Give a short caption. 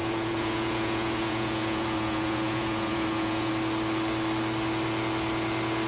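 Fisher light aircraft's engine and propeller droning steadily at cruise power, heard from inside the cockpit. The pitch holds level throughout, over a hiss of rushing air.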